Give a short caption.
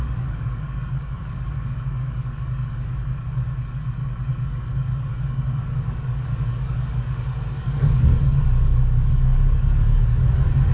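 A car driving on city streets, heard as a steady low rumble of engine and tyres.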